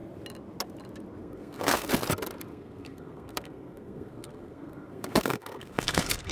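Penknife cutting through a parboiled potato held in the hand, slices dropping into a frying pan: two spells of crunching and crackling, about one and a half and five seconds in, with low background in between.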